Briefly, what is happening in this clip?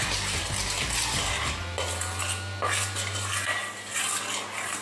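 A metal spoon stirring dry flour mix in a stainless steel mixing bowl, scraping and clinking against the bowl's side in repeated, irregular strokes.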